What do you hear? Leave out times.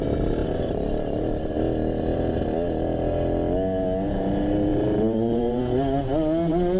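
Yamaha RX-King's single-cylinder two-stroke engine breathing through a B2M racing exhaust while being ridden. It pulls up through the gears: the pitch climbs and drops back at each shift, several times over.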